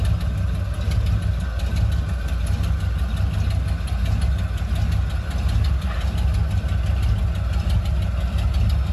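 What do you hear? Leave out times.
Ford Bronco's engine running steadily at low revs.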